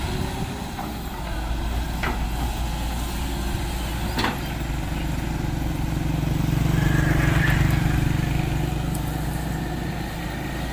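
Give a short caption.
Volvo EW145B wheeled excavator's diesel engine running steadily under hydraulic work as the machine dumps soil and swings to dig.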